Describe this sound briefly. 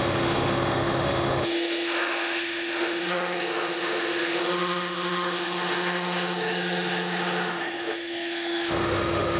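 A 500-watt laser cleaning machine running as its beam cleans an aluminum part: a steady electric hum and buzz made of several held tones.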